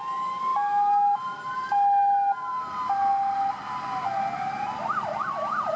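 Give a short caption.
Fire engine sirens on an emergency run, several at once.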